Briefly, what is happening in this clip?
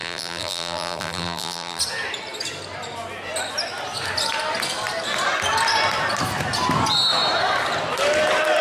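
Live basketball game in an echoing gym: a ball bouncing on the hardwood court among players' and spectators' voices.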